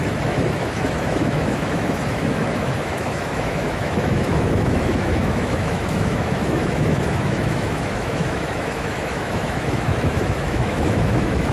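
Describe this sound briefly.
Steady heavy rain with low rolls of thunder underneath.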